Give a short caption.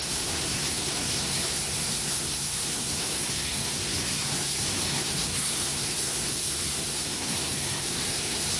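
Compressed-air gravity-feed paint spray gun hissing steadily as it sprays paint onto a car panel.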